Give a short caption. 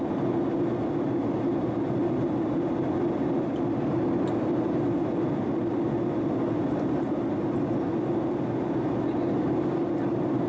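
Steady cabin drone of a Boeing 737-800 in flight, its CFM56-7B turbofan engines and the airflow past the fuselage making a constant low hum, heard from a window seat during the descent.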